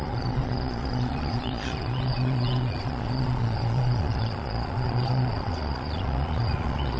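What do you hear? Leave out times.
Insects chirping steadily in a high, pulsing chorus over a low steady hum.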